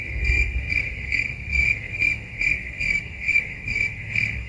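Crickets chirping steadily outdoors, a high trill that swells in even pulses about two and a half times a second.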